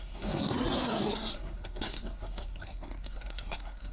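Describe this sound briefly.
Close-miked eating of wide flat starch noodles.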